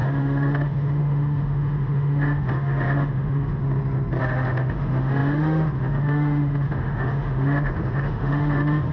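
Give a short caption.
Dirt-track race car's engine heard from inside the cockpit.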